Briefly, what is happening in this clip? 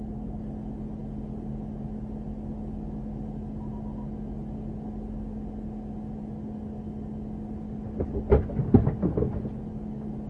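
Steady low hum of an idling police patrol car, picked up by its dash camera, with one constant low tone throughout.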